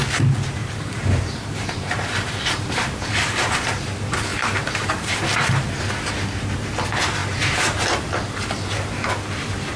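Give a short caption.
Handling noise as gloved hands lay a heated, leather-lined Kydex sheet over a Glock 19 mold on a foam-lined wooden press and move them about: a few sharp knocks and clatters.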